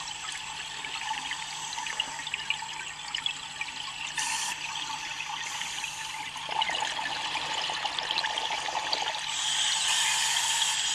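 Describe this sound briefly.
Underwater scuba diving sound: a steady hiss of the diver's regulator breathing, with louder surges of exhaust bubbles a few times.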